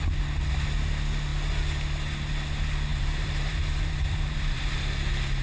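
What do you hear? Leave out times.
A boat's engine drones steadily under a rush of water along the hull, with a few sharp knocks.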